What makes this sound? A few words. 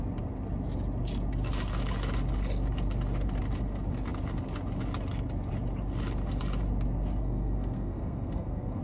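chip bag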